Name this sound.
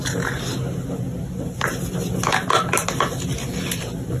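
plastic cup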